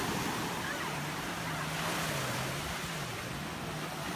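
Small waves washing onto a sandy beach, with wind on the microphone. A low wavering hum comes in about a second in and lasts around two seconds.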